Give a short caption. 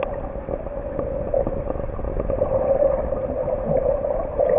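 Muffled underwater sound picked up by a camera in a waterproof housing.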